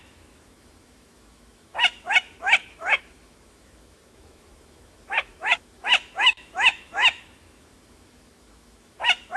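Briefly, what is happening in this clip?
Cranes calling.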